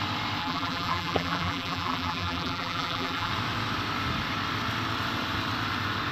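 Engine of a motorized crop sprayer running at a steady speed, with a short click about a second in.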